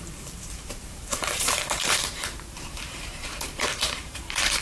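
Crinkling and crackling of a bag of cornstarch being pulled and twisted at its top in an effort to get it open. After a quiet first second it comes in two spells of crackly handling.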